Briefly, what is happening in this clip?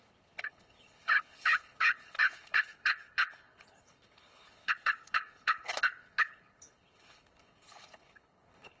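Turkey yelping.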